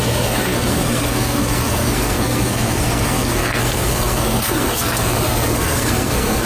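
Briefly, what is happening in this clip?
Backyard swimming-pool ambience: water trickling and splashing over a steady low hum, with a few short faint clicks.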